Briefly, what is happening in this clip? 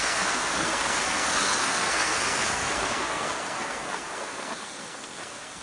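Small ocean waves breaking and washing in the shallows, the surf swelling and easing, with two quieter lulls. Gusts of wind rumble on the microphone at times.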